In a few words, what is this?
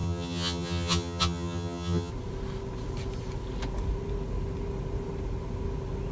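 camera shutter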